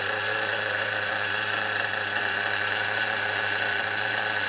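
A nitro RC car's small glow-fuel engine idling steadily with a high, buzzing drone. Its carburettor needles are still at factory settings and not yet fine-tuned.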